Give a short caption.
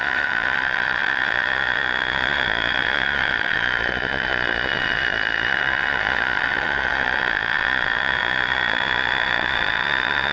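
2012 Honda GL1800 Gold Wing's flat-six engine pulling away and accelerating through the gears.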